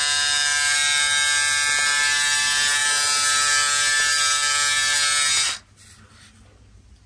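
Braun Series 7 cordless electric shaver switched on, running with a steady buzz for about six seconds, then switched off.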